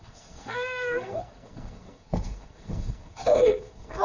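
A high-pitched, meow-like cry lasting about a second, ending on a rising note, and then a shorter, louder vocal sound near the end.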